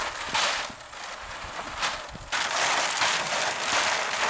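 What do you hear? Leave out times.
Coil of red PEX hydronic tubing turning on a ribbed rebar axle as tubing is pulled off, a grinding, ratchet-like rasp.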